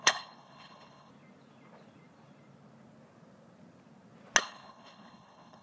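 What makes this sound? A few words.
bat hitting ball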